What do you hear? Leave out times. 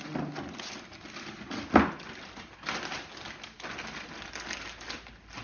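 Plastic bag crinkling and rustling as a bagged rifle is handled and lifted out of its cardboard packing box.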